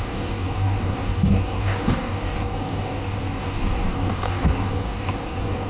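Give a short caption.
Steady electrical hum of a running computer, with a few scattered keyboard clicks and soft desk knocks.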